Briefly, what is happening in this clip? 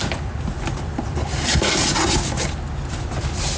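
Packing tape on a cardboard shipping box being slit along the lid seam and worked open by hand.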